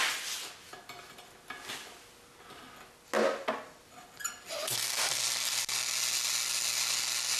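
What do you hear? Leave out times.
Steel parts clinking and knocking on a steel workbench.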